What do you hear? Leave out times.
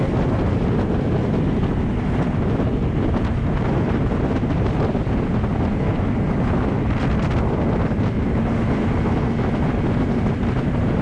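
Motorcycle engine running steadily at highway cruising speed, its note holding nearly level, under heavy wind noise buffeting the microphone.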